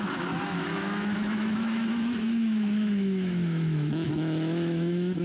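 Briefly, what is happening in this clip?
BMW E30 rally car engine working hard at high revs.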